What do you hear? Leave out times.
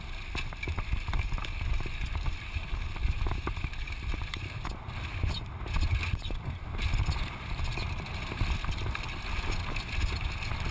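Mountain bike rolling fast down a dirt and gravel trail: a continuous rumble of tyres on loose gravel, with the bike rattling over bumps.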